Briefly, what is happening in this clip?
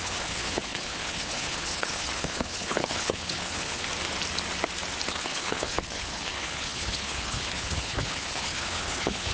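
Rain falling on a river: a steady hiss with scattered light ticks.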